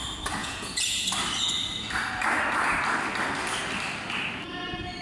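Badminton doubles rally on a wooden indoor court: sharp racket hits on the shuttlecock and short squeaks of court shoes in the first second. Then a couple of seconds of noisy hall sound and voices as the point ends.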